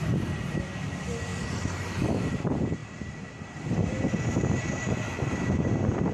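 Airbus A321-231's IAE V2500 turbofans at takeoff power as the airliner accelerates down the runway: a steady high whine over a rushing, uneven low rumble.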